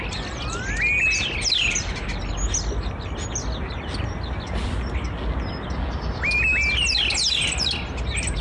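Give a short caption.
A flock of starlings calling from a tree: a busy chorus of whistles and chatter.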